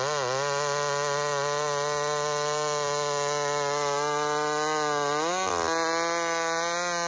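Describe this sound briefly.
Two-stroke chainsaw cutting through a log.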